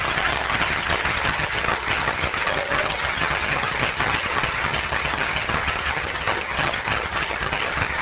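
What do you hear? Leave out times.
Audience applauding steadily throughout.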